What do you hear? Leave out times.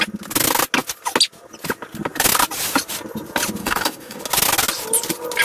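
Cordless drill driving screws through drywall into the wall framing.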